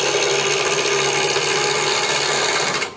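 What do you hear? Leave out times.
A 3/4-inch spindle gouge cutting a spinning Douglas fir blank on a mini-lathe, roughing it down to a cylinder.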